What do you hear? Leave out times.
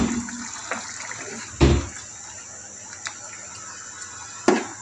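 Stock poured from a jug into a pot of bolognese sauce.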